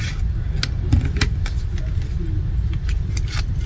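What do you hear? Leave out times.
Scattered small clicks and taps of hands handling an opened pocket Wi-Fi router, pressing its plastic housing and battery connection into place.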